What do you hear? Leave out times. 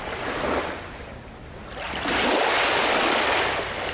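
Baltic Sea waves breaking on a beach.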